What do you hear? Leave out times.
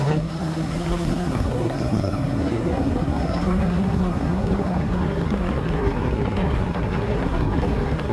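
Phantom 2 quadcopter's motors and propellers buzzing loudly as heard from its onboard GoPro, with wind on the microphone.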